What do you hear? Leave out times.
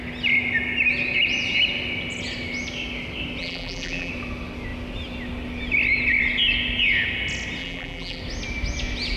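A bird singing.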